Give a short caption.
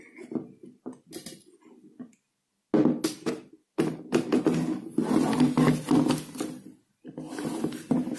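Plastic blade base of a personal blender twisted off its cup by hand.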